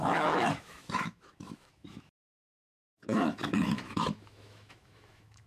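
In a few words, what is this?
lion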